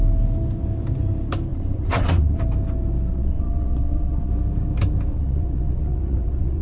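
Steady low engine and tyre rumble heard from inside the cabin of a 2010 Daihatsu Xenia Xi automatic as it pulls away on a test drive. A few sharp clicks sound over it, the loudest a quick pair about two seconds in.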